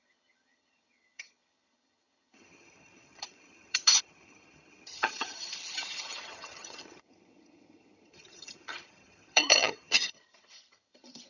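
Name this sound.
frying food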